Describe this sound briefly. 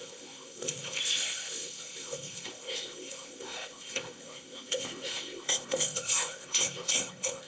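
Onion-tomato masala sizzling in an aluminium kadai while a metal spatula stirs it, knocking against the pan a few times.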